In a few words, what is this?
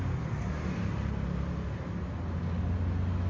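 engine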